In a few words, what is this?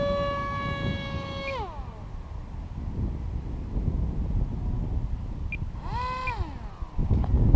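RC plane motor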